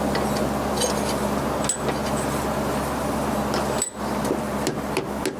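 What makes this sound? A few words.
hammer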